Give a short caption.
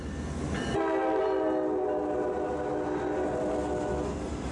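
Diesel locomotive's multi-note air horn sounding three long blasts as the train approaches and passes.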